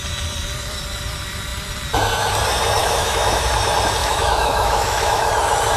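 Radio-controlled Volvo EC160E model excavator running with a steady mechanical hum. About two seconds in it turns abruptly much louder and fuller.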